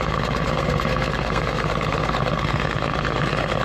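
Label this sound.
sewing machine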